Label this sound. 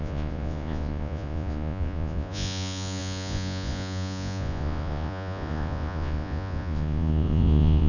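train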